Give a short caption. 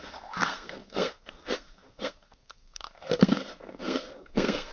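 Close-miked eating of a crisp chocolate-shelled ice cream bar.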